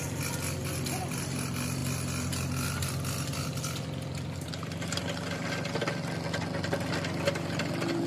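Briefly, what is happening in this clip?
A steady machine hum, like an engine running, with scattered light clicks and taps over it.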